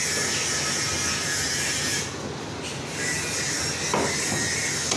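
Butcher's cleaver chopping mutton on a wooden block, with a knock about four seconds in and another near the end, over a steady background hiss.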